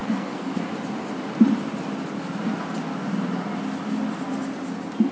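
Marker pen writing on a whiteboard: faint strokes of the tip across the board.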